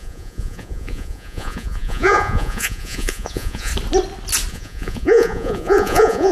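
A dog barking: a single bark about two seconds in, another around four seconds, then a quick run of three or four barks near the end. A sharp click sounds between them.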